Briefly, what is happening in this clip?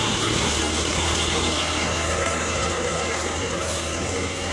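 Tractor engine running steadily, with a constant drone.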